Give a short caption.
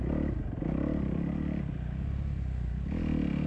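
Dirt bike engine on a trail ride, its pitch rising and falling again and again as the throttle is opened and closed.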